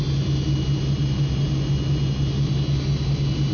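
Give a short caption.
Yak-42D's rear-mounted Lotarev D-36 turbofan heard from a cabin window seat right beside it, in the climb after takeoff: a harsh, loud, steady engine noise with a deep hum and a high fan whine. The whine sinks slowly in pitch.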